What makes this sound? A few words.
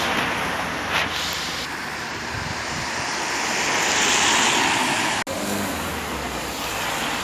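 fountain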